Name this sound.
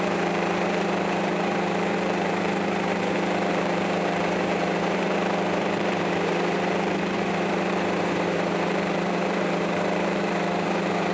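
drone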